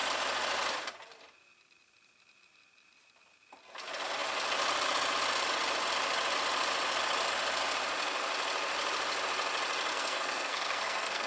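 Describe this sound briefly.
Electric sewing machine stitching a seam through cotton fabric.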